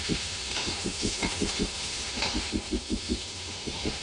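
Shrimp and vegetables sizzling in a nonstick pan while a spatula stirs them, scraping the pan a few times. A fast pulsing low hum runs underneath.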